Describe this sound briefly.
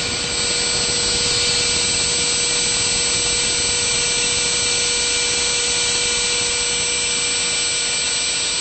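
Homemade CNC router's spindle running with a steady high whine of several pitches, its bit cutting into a softwood board.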